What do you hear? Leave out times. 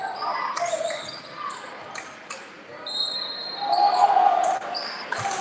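Basketball game in a gym: a basketball bouncing on the hardwood floor, with shouting voices echoing in the large hall.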